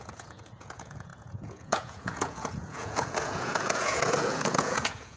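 Skateboard wheels rolling on a concrete sidewalk, with sharp clicks. The rolling grows louder from about halfway, then drops out briefly near the end.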